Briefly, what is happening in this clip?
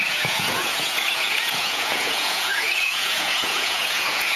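A pack of 4WD short course RC trucks racing, their motors giving a high whine that rises and falls with throttle.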